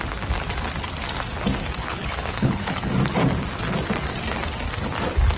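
Rain pattering on wet tent fabric, a dense scatter of small ticks. A few dull knocks and rubs come through about two and a half seconds in, as a stainless steel stove chimney pipe is worked down through a silicone tent hole jack.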